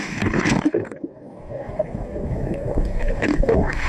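A person jumping into a swimming pool: a big splash right at the start, then muffled water sounds as the camera dips at and under the surface, and choppy splashing again near the end.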